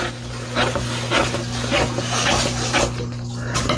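Scissors cutting across a sheet of white printer paper: a run of short snips, about two a second.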